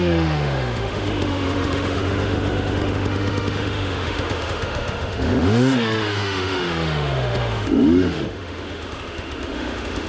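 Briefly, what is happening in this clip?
Single-cylinder two-stroke engine of a 2023 KTM 300 XC-W dirt bike revving hard in repeated bursts, its pitch rising and dropping again and again as it is worked under load up a steep hill climb.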